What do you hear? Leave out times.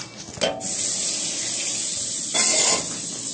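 Kitchen handling sounds.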